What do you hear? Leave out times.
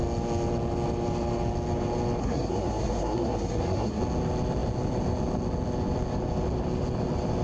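Homelite 33cc two-stroke chainsaw engine driving a bicycle, running hard with its pitch climbing slowly as the bike gains speed, with wind noise on the microphone.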